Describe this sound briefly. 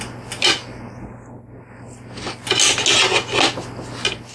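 Eating at a table: metal forks clinking and scraping on a plate and crackers being bitten, in a few separate bursts.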